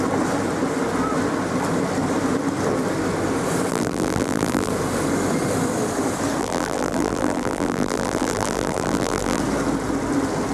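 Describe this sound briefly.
Boat engine droning steadily while cruising along a canal, with wind rushing and buffeting on the microphone.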